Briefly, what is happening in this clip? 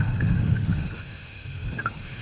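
Scuba diver breathing through a regulator underwater.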